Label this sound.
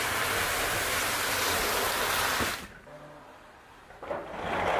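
footsteps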